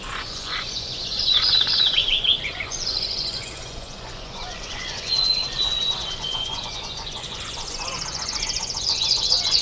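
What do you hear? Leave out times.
Several songbirds calling and singing over one another.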